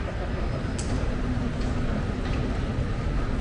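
Steady low rumbling background noise of an airport terminal hall, with one sharp click about half a second in.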